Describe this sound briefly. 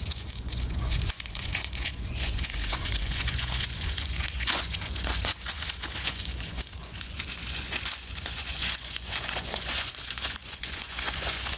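Bubble wrap crinkling and crackling as it is handled and picked at, a dense run of fine plastic crackles.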